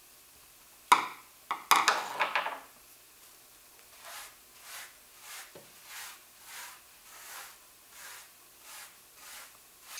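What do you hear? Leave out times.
Scissors snipping through dried loofah sponge, and the stiff, dry sponges crackling and rustling as they are handled and stacked on a wooden table.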